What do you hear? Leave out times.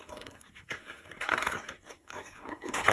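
Pages of a picture book being handled and turned: a few soft paper rustles.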